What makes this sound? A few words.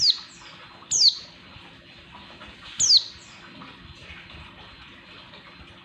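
white-eye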